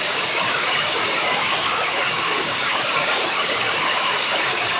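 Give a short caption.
Hailstorm: hailstones falling steadily and hitting the ground, countless small impacts merging into a dense, even hiss.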